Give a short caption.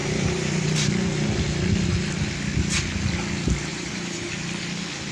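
Outdoor noise on a handheld phone microphone: low rumbling buffets and hiss, like wind and handling.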